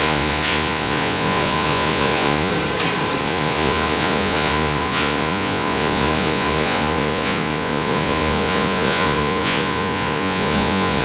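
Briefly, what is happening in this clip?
Large-format UV printer running while printing backlit film: a steady machine noise with a constant high tone and a few faint clicks.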